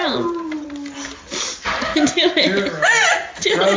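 Young women's voices, excited and mostly without clear words: one long held vocal sound at the start, then more voices toward the end.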